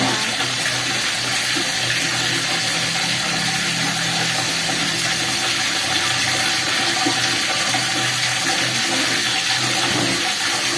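Water running steadily from a tap, a constant rushing hiss.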